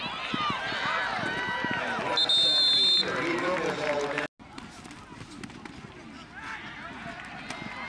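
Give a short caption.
Many voices shouting and calling over a football play.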